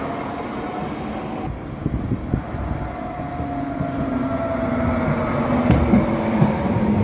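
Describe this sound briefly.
Low-floor electric trams passing on street track: motor whine that glides up and down in pitch over a steady rolling rumble.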